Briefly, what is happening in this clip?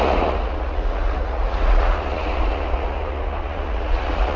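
Small waves of the Baltic Sea breaking and washing up a sandy beach.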